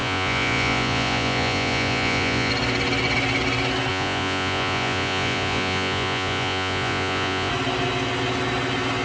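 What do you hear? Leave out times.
Vevor MX400 mini metal lathe running steadily with an even motor hum and whine while facing off aluminum stock.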